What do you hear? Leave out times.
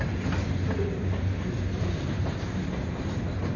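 Freight train tank cars and covered hopper cars rolling past close by: a steady rumble of wheels on rail with a running clickety-clack of wheels over the rail joints.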